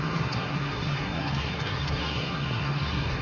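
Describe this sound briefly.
Steady engine drone in an airliner cabin in flight: a constant low hum with faint, steady high-pitched whines above it.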